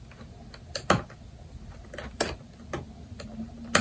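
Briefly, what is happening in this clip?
Small precision screwdriver working the screws back into a MacBook Pro's aluminium bottom case: a scattered series of light metallic clicks and taps.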